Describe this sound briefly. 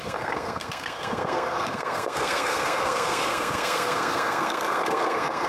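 Skateboard wheels rolling steadily over smooth concrete, carrying a metal frying pan used as the deck, a continuous rolling rumble through the run.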